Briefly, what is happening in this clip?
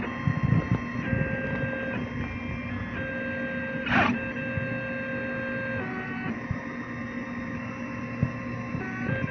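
Stepper motors of a CNC laser engraver whining as the gantry moves the laser head along a circuit trace pattern.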